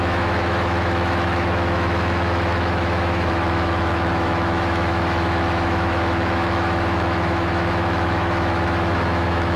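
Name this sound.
paramotor engine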